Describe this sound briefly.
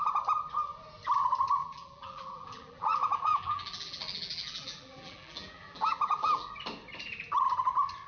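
Zebra dove (perkutut) cooing.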